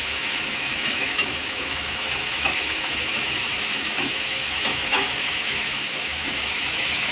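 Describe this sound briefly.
Chopped cabbage sizzling in hot oil in a steel kadai as it is stirred.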